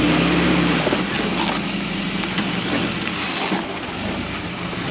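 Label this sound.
car engine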